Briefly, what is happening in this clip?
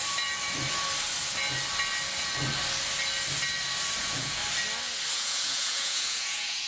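Sierra Railway No. 3, a 4-6-0 steam locomotive, blowing steam from its open cylinder cocks in a loud, steady hiss.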